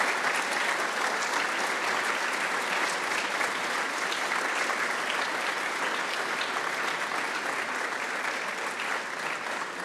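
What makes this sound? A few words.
applause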